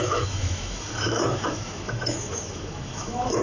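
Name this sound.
fabric handling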